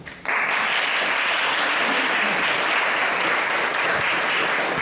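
Audience applauding, starting abruptly about half a second in and holding steady.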